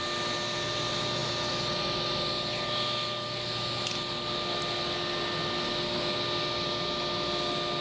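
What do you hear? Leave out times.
Ridgid table saw running steadily with a constant whine while a trim blank is pushed along the fence over the spinning blade. It is a shallow scoring pass, the first of several that creep the cut up to final height.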